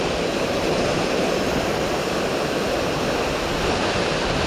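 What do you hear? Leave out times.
Sea surf washing against a rocky shore, with wind on the microphone.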